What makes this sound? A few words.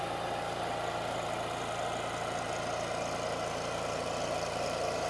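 lawn mower engine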